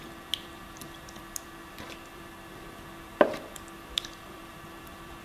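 Wooden spoon spreading and dabbing thick chili spice paste over a whole fish on a banana leaf: soft wet squishes and a few light taps, the loudest a knock about three seconds in. A faint steady hum sits underneath.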